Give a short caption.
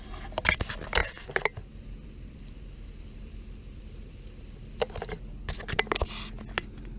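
A boat engine idling as a steady low hum.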